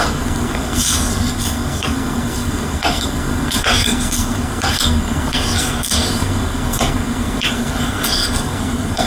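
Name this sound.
spoon and saucepan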